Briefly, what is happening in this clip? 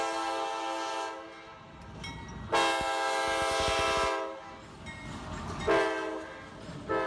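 A GE AC44CW diesel locomotive, running light, sounding its multi-note air horn for a grade crossing as it passes close by. It gives a series of long blasts with two short ones between them, and the last blast is the longest.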